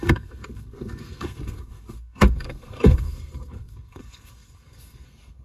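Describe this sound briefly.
Plastic centre-console trim being handled and pressed back into place around the shifter.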